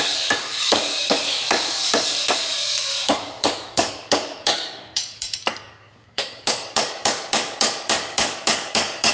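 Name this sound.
hammer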